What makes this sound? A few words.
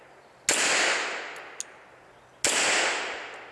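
pistol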